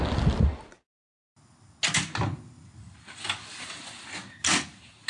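Street background noise cuts off about a second in. After a gap, a hotel room door opens and closes in a quiet room, with a few sharp clicks and knocks; the loudest knock comes near the end.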